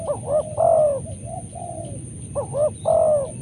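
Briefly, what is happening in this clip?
Spotted doves cooing.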